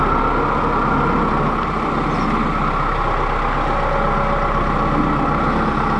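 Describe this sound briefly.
Kubota M6060 tractor's four-cylinder diesel engine running steadily as the tractor drives and turns.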